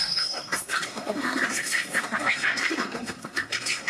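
A dense string of short, high-pitched squeaking and chirping animal calls, with a quick rising squeal about a second in.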